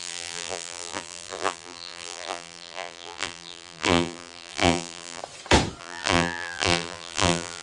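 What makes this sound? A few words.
chopping blade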